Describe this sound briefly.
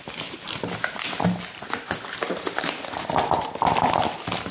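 A plastic courier mailer being handled and opened by hand: continuous irregular crinkling and crumpling of the packaging.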